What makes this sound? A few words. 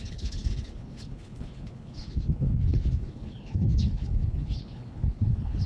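bird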